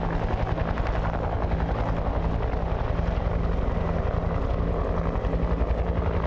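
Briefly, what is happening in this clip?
A pair of Bell UH-1H Huey helicopters flying by, the two-bladed main rotors beating in a fast, even thump over the steady drone of their single turboshaft engines.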